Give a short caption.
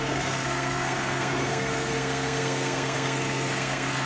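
Engine running steadily to drive a hydraulic system, its note shifting several times as the valves are worked and the hydraulic cylinder lifts and lowers the machine's steel hopper.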